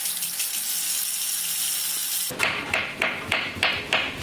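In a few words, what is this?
knife chopping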